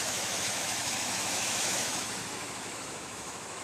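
Fast, swollen floodwater of a river in spate rushing past the bank, a steady rushing noise that eases a little about two seconds in.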